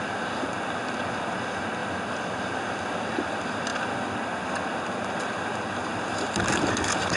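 Steady hiss of a large hall's room tone. Near the end come a few sharp slaps, then a loud shout, a karate kiai, as the paired demonstration begins.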